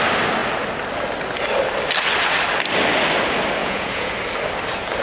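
Hockey rink sounds: a steady scraping hiss of skates on the rink surface, broken by a few sharp knocks.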